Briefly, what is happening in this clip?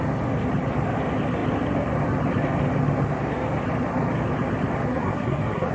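A steady engine rumble with a faint murmur of voices over it.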